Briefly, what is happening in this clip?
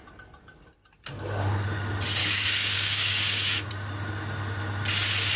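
Motor-driven foam sanding disc running with a steady low hum.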